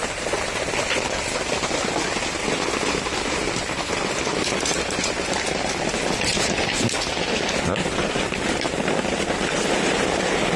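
Steady rain falling on the van and awning. A few sharp clicks and snips stand out in the middle, two of them loudest, as scissors cut a sheet of adhesive repair patches and are put down on the table.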